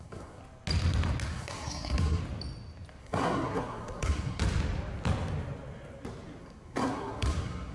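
Several basketballs bouncing on a hardwood gym floor: sharp, irregular bounces and dribbles echoing through the hall, starting about half a second in.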